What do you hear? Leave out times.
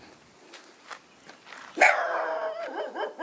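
A small dog barking.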